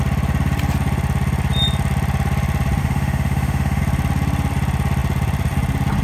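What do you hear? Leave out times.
Wood-Mizer LX55 portable sawmill's 14 hp engine running steadily at an even pitch.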